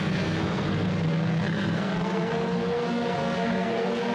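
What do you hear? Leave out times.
A pack of front-wheel-drive dirt track race cars running hard around the oval. Several engines are heard at once, their pitches overlapping and shifting as the cars pass.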